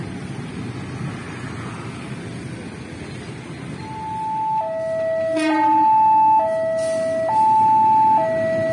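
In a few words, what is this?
crossing alarm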